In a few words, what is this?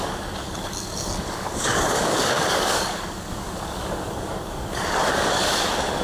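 ocean waves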